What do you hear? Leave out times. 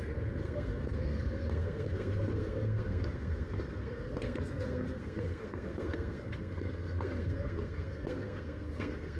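Tennis racket strokes on a ball during a doubles point on a clay court.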